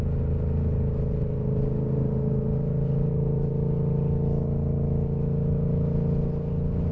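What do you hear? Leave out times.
Yamaha R7's parallel-twin engine running through a TOCE full-system exhaust.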